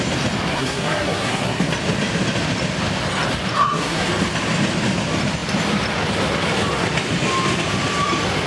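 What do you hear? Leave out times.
A CSX freight train of loaded hopper cars rolling past close by: a steady rumble and clatter of steel wheels on rail that holds throughout.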